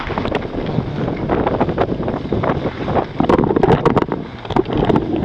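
Strong wind buffeting the microphone, a loud rushing and crackling that rises and falls in gusts, loudest about halfway through and again near the end.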